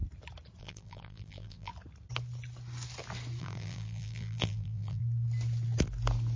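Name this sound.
dog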